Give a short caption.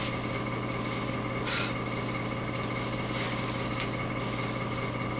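A steady low machine hum, with a few faint clicks.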